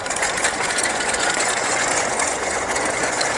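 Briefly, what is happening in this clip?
Model garden-railway train of wooden skip wagons running on 32 mm gauge track: the wheels clatter on the rails beneath the low whirr of the locomotive's electric gearhead motor. The sound grows louder as the train comes close and passes.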